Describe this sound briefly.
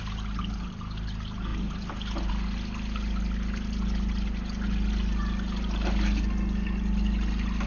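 Water trickling and splashing out of a Siemens front-loading washing machine's opened drain-pump filter onto a tiled floor as the filter is worked loose. A steady low hum runs underneath, with a few sharp clicks from handling the filter.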